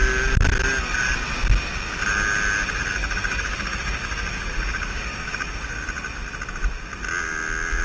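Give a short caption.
Suzuki DS80's small two-stroke single-cylinder engine running at speed, its pitch rising and falling again and again as the throttle is worked through the gears. Wind rushes over the helmet-mounted microphone, with occasional low thumps.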